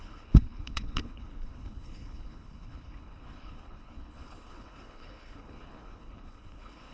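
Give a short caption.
Steady wind and water noise around a small fishing boat.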